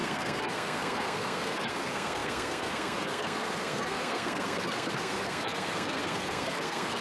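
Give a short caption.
Heavy rain falling steadily, a dense even hiss.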